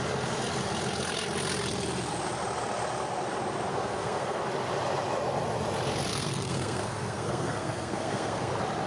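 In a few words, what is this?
diesel locomotive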